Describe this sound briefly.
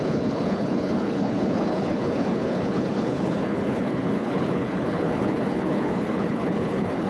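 Standing DB Class 103 electric locomotive, its cooling blowers running with a loud, steady rush and a faint hum over it.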